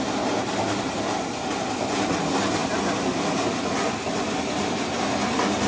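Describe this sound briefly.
Electric 23-blade stainless steel fish-slicing machine running steadily under load, its belt-driven cutters chopping whole small fish fed into the hopper into slices about a centimetre thick.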